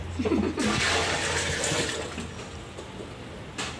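Water poured out of a steel bowl, a rush of splashing that starts about a second in and tapers off over about two seconds.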